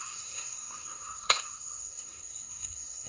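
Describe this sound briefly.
Insects droning steadily at one high pitch in the forest trees.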